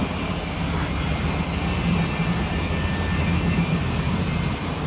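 Steady low machine hum, like a motor or fan running, with a light knock right at the start.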